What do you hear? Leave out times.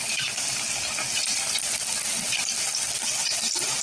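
Moringa-flower pakora batter frying in hot oil: faint steady sizzling with scattered small crackles and pops.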